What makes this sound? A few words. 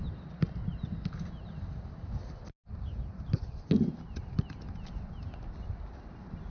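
football kicks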